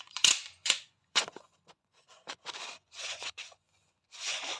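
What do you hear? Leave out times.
Shotgun shells being drawn from belt caddies and pushed one after another into a pump-action shotgun's magazine tube during loading practice.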